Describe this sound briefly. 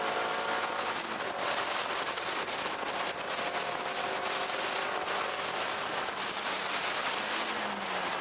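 Suzuki Swift Sport's four-cylinder engine pulling hard on track, its note climbing in several long rising sweeps broken by gear changes.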